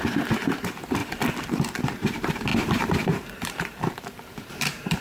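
Wooden mixing stick stirring sticky glue slime in a thin plastic tub: irregular clicks and knocks of the stick against the plastic, with two louder knocks a little past two seconds in.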